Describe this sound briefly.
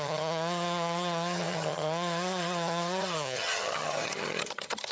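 Husqvarna two-stroke chainsaw idling.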